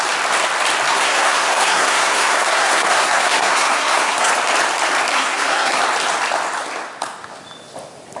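Audience applauding, dying away to a few scattered claps near the end.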